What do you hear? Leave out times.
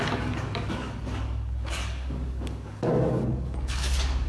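Table-top handling of a hookah bowl: two sharp knocks.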